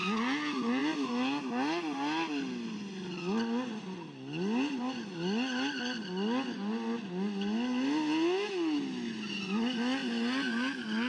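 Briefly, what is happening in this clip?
Motorcycle engine revved up and down again and again as the bike slides through drifts.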